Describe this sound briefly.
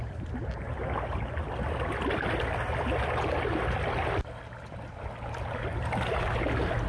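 Steady outdoor background noise with a constant low rumble and a few faint clicks.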